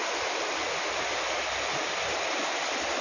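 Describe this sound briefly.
Floodwater rushing down a street: a steady, churning noise of fast-flowing water.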